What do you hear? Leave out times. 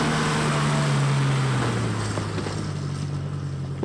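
SUV engine pulling under load up a steep dirt hillside.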